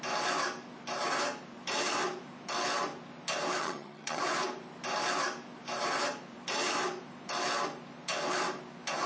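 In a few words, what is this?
file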